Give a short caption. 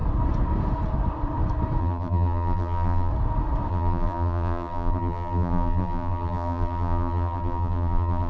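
Wind buffeting the microphone of a bike moving along a paved path, a heavy rumbling rush, with a steady whine underneath.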